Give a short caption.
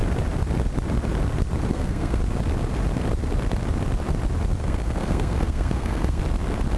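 Wind rushing over the microphone and the small tyres of an engineless billy kart rumbling on tarmac as it rolls downhill.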